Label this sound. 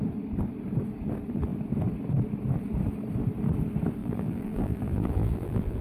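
footsteps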